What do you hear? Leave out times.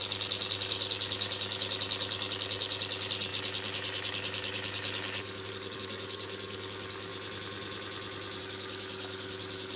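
Steady electrical hum with a low drone and a hiss.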